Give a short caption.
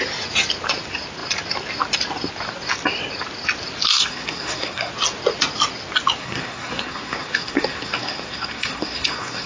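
Close-up eating sounds: a person chewing and smacking through a meal of chicken and fish curry with rice and salad, with sharp, irregular clicks and occasional crunches from bites.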